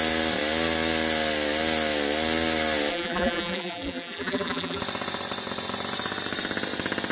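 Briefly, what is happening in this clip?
1958 Jobu 93 two-stroke chainsaw with a diaphragm carburettor cutting through a log under load, its pitch sagging and wavering as the chain bites.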